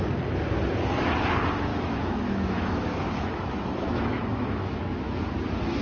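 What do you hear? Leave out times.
Several hobby stock race cars running laps on a dirt oval. The engines drone steadily, and their note rises and falls in loud swells several times as cars pass close by.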